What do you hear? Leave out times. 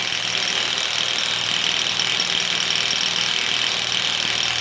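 Milwaukee M18 FUEL 2867-20 1-inch cordless impact wrench hammering steadily on a 40-year-old rusted nut on a loader bucket's cutting edge.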